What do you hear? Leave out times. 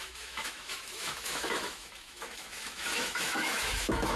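Plastic packaging crinkling and rustling as a paddle board paddle is unwrapped.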